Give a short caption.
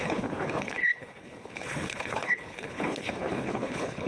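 Cyclocross bike ridden hard over rough ground.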